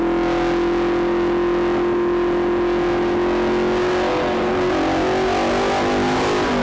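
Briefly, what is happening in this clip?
Mercedes-Benz W 196 racing car's straight-eight engine running hard, rising in pitch and dropping briefly at each gear shift.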